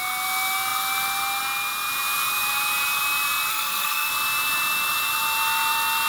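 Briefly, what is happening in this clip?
Small model turbine run on compressed air: a hiss of air.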